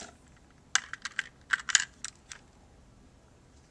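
Batteries and a small plastic device being handled as the batteries are fitted into its battery compartment: a quick run of light, sharp clicks and taps in the first two and a half seconds, then quiet.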